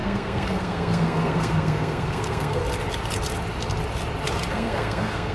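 Steady outdoor traffic noise, with a low hum that fades after about two seconds and a few faint clicks.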